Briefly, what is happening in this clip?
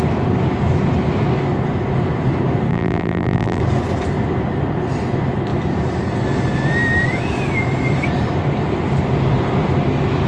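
Steady engine and tyre noise heard from inside a vehicle cruising along a highway.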